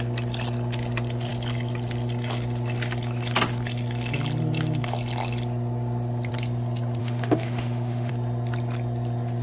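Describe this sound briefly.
Juice trickling from a Capri Sun pouch onto nugget ice in a cup, with scattered small clicks. Under it runs the steady hum of the countertop nugget ice maker.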